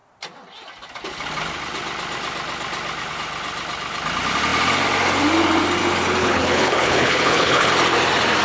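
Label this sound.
skid steer engine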